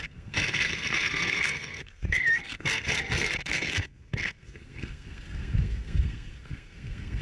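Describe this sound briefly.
Water rushing and sloshing against a camera that slides down a wet inflatable vinyl water slide, loud and uneven.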